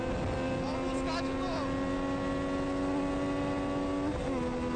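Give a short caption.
Yamaha MT-09 inline three-cylinder engine with a full exhaust, accelerating at full throttle on a top-speed run, with wind rushing over the microphone.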